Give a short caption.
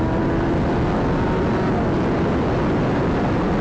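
Kawasaki ZX-10R's inline-four engine pulling hard under full acceleration.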